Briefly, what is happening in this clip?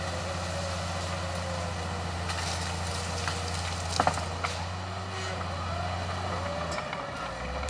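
Crawler bulldozer's diesel engine running steadily under load while the blade pushes into trees and brush, with a wavering whine over the engine note.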